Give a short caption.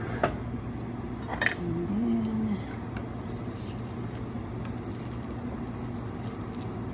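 Black slotted spatula scraping and tapping against a nonstick frying pan as it works the edges of a setting omelette, in a few short clusters of sharp scrapes and knocks. A steady low hum runs underneath.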